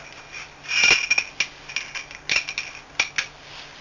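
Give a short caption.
Spanner and steel bolts on a Bitzer V4 semi-hermetic compressor's motor end cover clinking as the bolts are worked loose and backed out, in irregular clusters of sharp metallic clicks with a brief ring.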